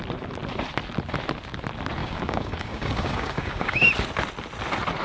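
Downhill mountain bike rattling and clattering over wet rocks and mud as it passes, with many short knocks, over a steady hiss of rain and wet trail. A brief high squeal sounds about three and a half seconds in.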